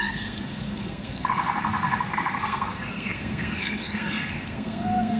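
Recorded bird calls played from an automatic bird-scaring loudspeaker system in orange orchards, which the speaker guesses is meant to scare birds off. A harsh rattling call comes about a second in, followed by a quick run of short rising-and-falling chirps and then a few lower held notes near the end.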